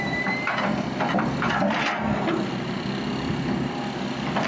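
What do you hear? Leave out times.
Excavator diesel engine running steadily under hydraulic load while the bucket works soil out of an overturned dump truck bed, with several sharp knocks and scrapes.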